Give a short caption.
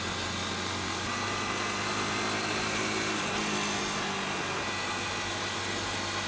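Motorcycle engine running steadily under wind and road noise while riding on the road.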